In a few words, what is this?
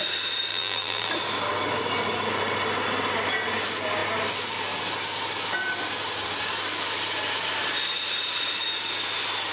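spray gun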